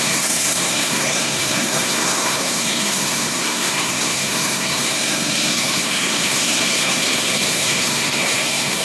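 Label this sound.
torch flame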